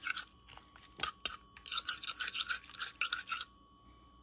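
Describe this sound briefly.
A fork beating raw eggs with chopped onion in a glass bowl: fast, rhythmic scraping and clinking of the tines against the glass, in several bouts with short pauses.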